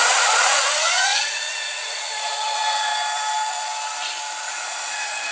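Battery-powered Ego chainsaw cutting through a log. Its electric motor whines with a rough, wavering pitch under load for about two seconds, then rises in pitch and runs at a steady high whine as the chain spins free.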